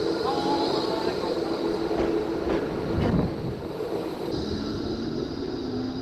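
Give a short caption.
Melbourne tram pulling into a stop and running past.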